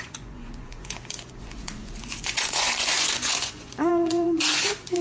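A thin translucent plastic bag crinkling as hands squeeze and open it. The crinkling comes in a long loud stretch about halfway through and a shorter one near the end.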